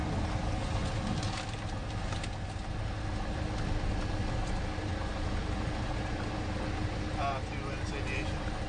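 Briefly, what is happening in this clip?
Cessna 172's piston engine heard inside the cabin, a steady drone on the ground after landing.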